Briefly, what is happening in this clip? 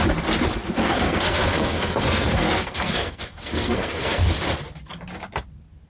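Rustling of plastic wrapping and cardboard, with small knocks, as items are taken out of a box.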